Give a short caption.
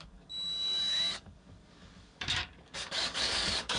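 Cordless drill driving screws into hard pallet wood.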